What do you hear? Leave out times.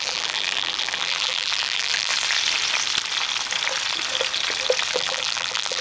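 Food sizzling in a frying pan over a camp stove.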